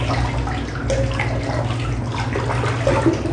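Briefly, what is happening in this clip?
Water sloshing and splashing in a sink basin as a small dog is washed by hand, over a steady low hum.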